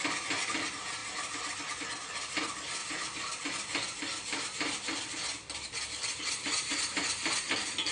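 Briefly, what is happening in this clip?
Chopsticks stirring quickly in a stainless steel pot, clinking and scraping against the metal in a steady rhythm as tapioca starch thickens in boiling sugar syrup.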